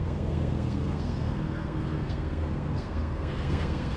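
Motor vehicle engine running steadily, a constant low hum over road noise.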